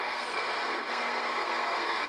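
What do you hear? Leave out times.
Shortwave band noise, a steady hiss of static, from an Icom IC-R8500 communications receiver's speaker as it is tuned across the 13 MHz band.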